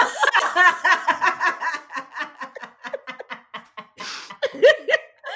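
Women laughing hard: a fast run of short laugh pulses for about three seconds, then a breathy gasp and a few more bursts of laughter.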